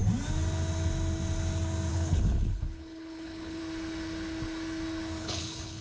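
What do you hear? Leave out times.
Cordless drill spinning a steel rod held in its chuck, set up as a makeshift lathe. A few light clicks come first, from clamps and the chuck being set.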